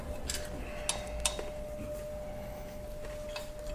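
Several light metallic clicks and ticks as the spring clip is worked onto a roller chain's master link by hand. A faint steady tone runs underneath.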